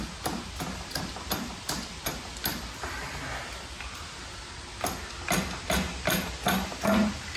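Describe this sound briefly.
Ratchet wrench clicking through its back-strokes as a bolt on the Steyr CVT front axle's differential housing is undone.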